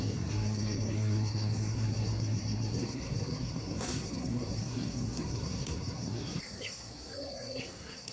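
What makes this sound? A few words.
insect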